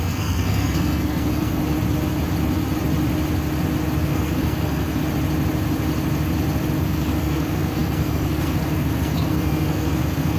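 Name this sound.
diesel engine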